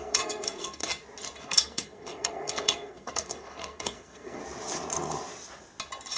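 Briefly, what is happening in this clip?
Loose steel jaw plate being shifted and set down against the cast-iron body of a bench vice: a run of light metallic clinks and scrapes.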